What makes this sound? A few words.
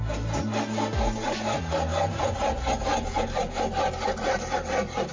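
bow saw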